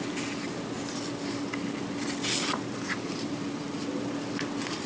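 Polymer banknote being handled and turned over: faint rustles and crinkles of the plastic note, with one sharp tick about four and a half seconds in, over a steady low hum.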